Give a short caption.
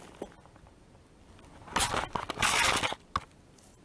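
Bow drill in use.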